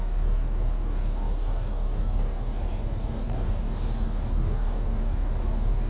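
Sakurajima ferry's engines running with a steady low hum over a broad, even rumble.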